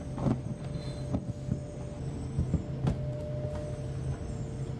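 A steady low mechanical hum under scattered clicks and knocks of containers and snack packets being handled.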